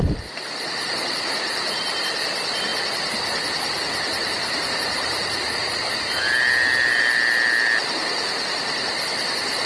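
Night insects trilling steadily: a fast high pulsing over a steady high hum and faint hiss. About six seconds in, a short tone rises and holds for about a second and a half.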